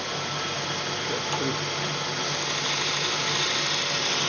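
Square Wheel single-phase belt grinder running with a steady motor hum; about halfway through, a piece of steel is pressed to the abrasive belt and a grinding hiss rises over the hum.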